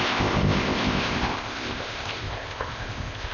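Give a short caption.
Wind on the microphone over harbour water washing against a rock ledge.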